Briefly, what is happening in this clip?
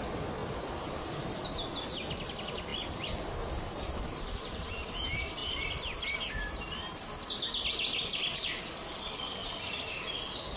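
A steady high-pitched insect drone, like crickets.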